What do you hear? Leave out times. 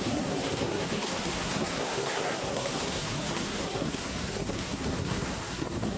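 Ocean surf breaking and washing through the shallows, a loud, steady rush, with wind buffeting the microphone.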